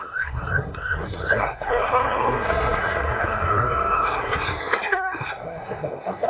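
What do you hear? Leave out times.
Chickens calling in short chirps.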